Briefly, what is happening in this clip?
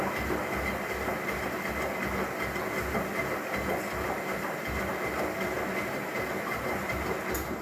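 Myria MY1506 front-loading washing machine tumbling its empty drum during a 90 °C cotton drum-clean wash. The motor runs with water and foam sloshing in a quick, even rhythm.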